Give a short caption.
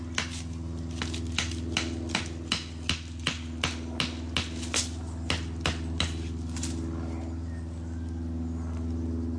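Tent pegs being hammered into the ground.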